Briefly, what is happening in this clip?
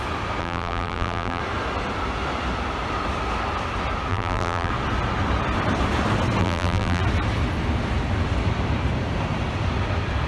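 Container freight train's wagons rolling past on the rails, a steady rumble of wheels with a faint high whine.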